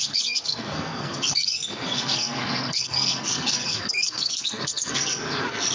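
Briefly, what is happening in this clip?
Lovebirds chirping in a cage, a dense stream of short, high chirps over a steady background din.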